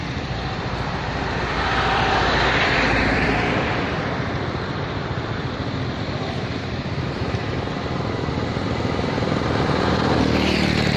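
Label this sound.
motor vehicle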